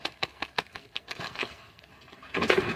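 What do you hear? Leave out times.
Fishing tackle being handled aboard a small wooden boat: a run of irregular light clicks and taps.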